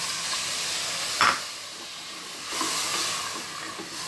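Rice-washing water poured into a pressure cooker pot of hot frying chicken masala, hissing and sizzling as it hits. A sharp knock comes about one and a half seconds in, then the hiss swells again as the curry is stirred with a wooden spatula.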